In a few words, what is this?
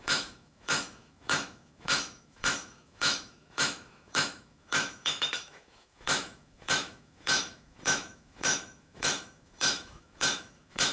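hammer on anvil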